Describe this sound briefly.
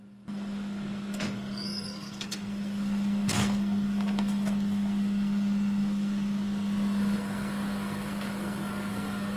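Steady low hum of plant-room equipment.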